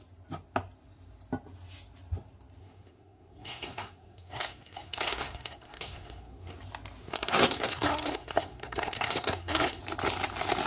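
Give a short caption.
Wooden spatula knocking and scraping against a frying pan as rice is stir-fried: a run of irregular clicks and taps.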